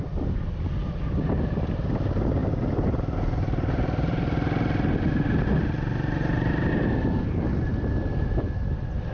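A motor vehicle, likely a motorcycle, running steadily with wind buffeting the microphone.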